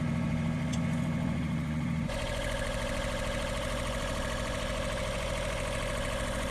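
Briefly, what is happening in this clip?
Onboard marine diesel generator set running steadily at a constant speed.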